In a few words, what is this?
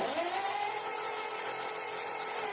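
tractor engine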